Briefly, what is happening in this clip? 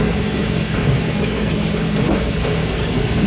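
Lamb and beef heating in a non-stick copper frying pan on a gas burner: a faint steady sizzle over a low steady hum.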